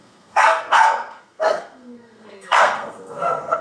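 A Boston Terrier barking at a dog on the television: a handful of sharp, loud barks, the first two close together about half a second in, then another about two seconds later and a fainter sound near the end.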